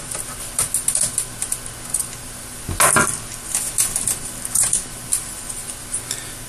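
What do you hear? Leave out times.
Small clicks and taps of a circuit board being handled and unplugged from its connector in an iMac G3 chassis.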